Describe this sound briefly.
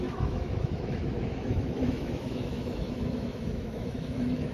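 ČD class 362 electric locomotive standing with its passenger train at a station platform: a steady low rumble with a faint hum that comes and goes.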